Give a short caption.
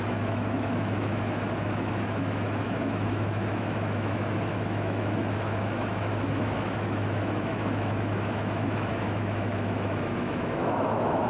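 Diesel locomotive running at speed, heard from inside its cab, with the steady noise of wheels on the rails.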